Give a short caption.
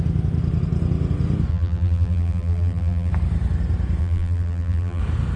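An off-road vehicle engine running steadily at low revs, a deep continuous rumble.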